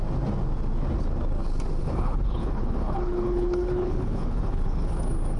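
Loud, steady rumble of road traffic heard from inside a vehicle moving slowly among trucks and jeepneys. Its own engine and the surrounding heavy vehicles blend into one continuous drone. A brief steady tone sounds for about a second just past the middle.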